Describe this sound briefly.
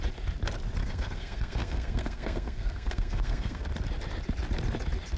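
Downhill mountain bike ridden fast over a rough, rocky trail: a dense clatter of knocks and rattles from tyres and frame striking rock, over a heavy rumble of wind on the camera's microphone.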